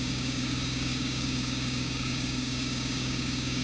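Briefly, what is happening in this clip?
Cessna 210's six-cylinder piston engine and propeller running in steady flight, a loud unchanging drone heard from inside the cabin.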